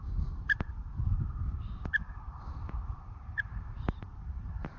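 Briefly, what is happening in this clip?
Falconry radio telemetry receiver beeping with the pulses from a hawk's transmitter.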